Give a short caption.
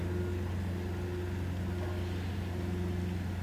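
Moored ferry's shipboard machinery running with a steady low hum, with water pouring from the hull outlet into the harbour.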